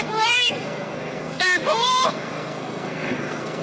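Riding lawnmower engine running steadily underneath two loud, high-pitched vocal squeals, one at the start and another about two seconds in.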